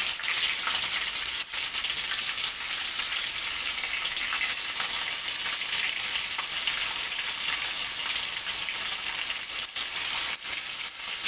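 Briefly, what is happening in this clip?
Hot oil with cumin seeds sizzling steadily in a kadai as stuffed green capsicums are laid into it for the tempering, with now and then a soft knock as a pepper goes into the pan.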